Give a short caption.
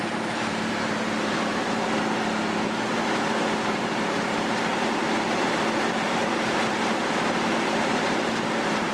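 Diesel engine of a Timberjack 450C cable skidder running steadily as the machine travels, heard from inside the cab.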